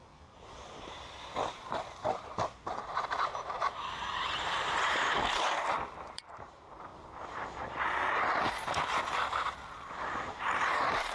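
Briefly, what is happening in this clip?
Radio-controlled off-road buggy running laps on a dirt track.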